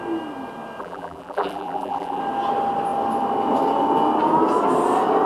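R 2.2 tram's electric traction drive: a sharp click about one and a half seconds in, then a whine that rises steadily in pitch and grows louder as the tram accelerates.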